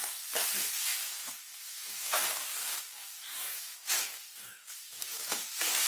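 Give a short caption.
Plastic garbage bags rustling and crinkling as they are handled and pulled open, in irregular bursts with a few sharper crackles.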